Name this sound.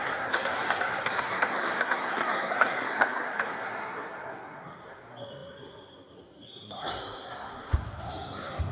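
table tennis ball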